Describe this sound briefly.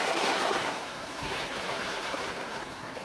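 Small waves washing and lapping against shoreline rocks, rising and falling in swells.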